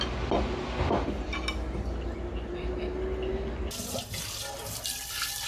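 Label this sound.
kitchen tap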